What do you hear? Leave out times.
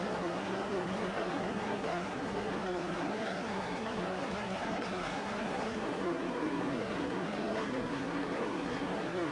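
Propane gas burners firing with a loud, steady rush, carrying a few faint steady hum tones.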